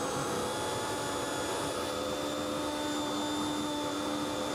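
Electric mixer-grinder running at full speed, blending chopped wheatgrass and water in its tall jar: a loud, steady motor whine.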